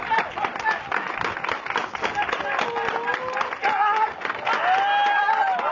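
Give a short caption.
A crowd cheering and shouting in many overlapping voices, with dense clapping that keeps on steadily.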